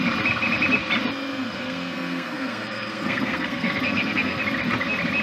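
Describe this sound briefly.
Two Trees SK1 CoreXY 3D printer printing at high speed: its motors whine in short, quickly changing pitches as the print head darts about, over the steady hum of the print-head cooling fan. The sound is not very loud.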